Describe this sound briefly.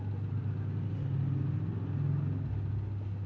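A steady low hum throughout, with no distinct scraping or clicks standing out.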